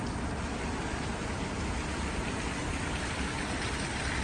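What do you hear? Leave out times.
Steady hiss of light rain with a low rumble underneath.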